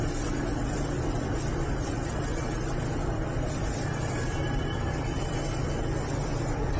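Electric commuter train running through a tunnel, heard from the driver's cab: a steady rumble of wheels on rail with a low hum.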